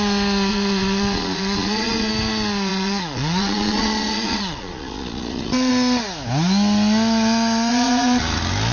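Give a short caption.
Petrol chainsaw running at full throttle while cutting into a large tree trunk.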